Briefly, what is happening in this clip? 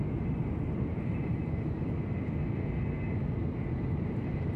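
Cabin running noise of an N700 series Shinkansen travelling at speed: a steady rumble with a faint high whine over it.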